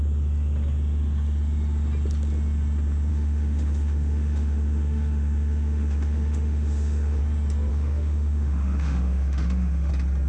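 A motor vehicle running with a loud, steady low drone that does not change.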